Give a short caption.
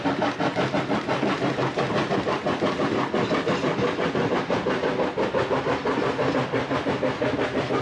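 A passing steam train's coaches and cabooses rolling and clattering over the rail joints.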